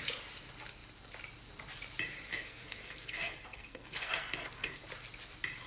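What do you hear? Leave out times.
Metal fork scraping and clinking against a plate in short, scattered strokes, faint.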